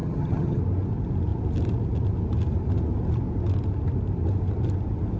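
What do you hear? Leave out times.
Steady drone of a moving car heard from inside the cabin: engine and road noise.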